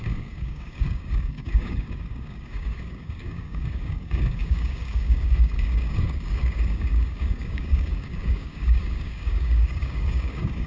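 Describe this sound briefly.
Dog sledge runners sliding and scraping over snow: a steady rushing noise with uneven low rumble from the sledge's movement and wind on the microphone.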